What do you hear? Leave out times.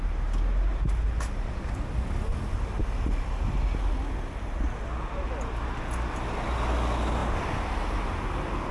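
Road traffic on a city street: cars driving by.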